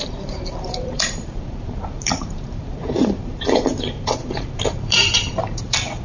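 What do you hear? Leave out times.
Close-up chewing and biting of pieces of bamboo shoot from a soup, with short, sharp mouth clicks and smacks scattered through.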